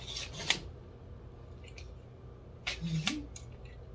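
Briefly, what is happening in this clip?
Several sharp plastic-and-metal clicks and snaps, spaced unevenly, as a tripod's leg sections and locks are handled and pulled out.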